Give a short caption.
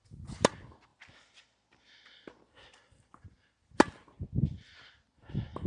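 Tennis rally on a hard court.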